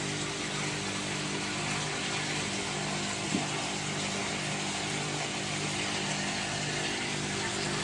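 Steady hum of a pump running, with water churning and bubbling in a plastic tub. A brief knock about three seconds in.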